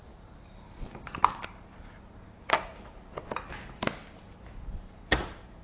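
Plastic food containers being handled and set down on a kitchen counter: a scattered series of short clicks and knocks, the loudest about one and a half seconds in and near the end.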